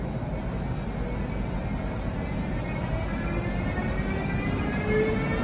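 Siemens Vectron electric locomotive pulling away from the platform, over a low rumble. About halfway through, the whine of its traction equipment sets in, several tones rising together in pitch and getting louder as it gathers speed.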